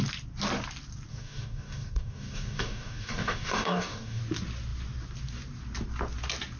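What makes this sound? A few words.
handling noise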